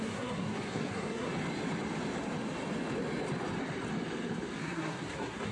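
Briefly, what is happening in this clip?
VR Class Tk3 steam locomotive and its passenger coaches running past on the track, wheels rattling over the rails.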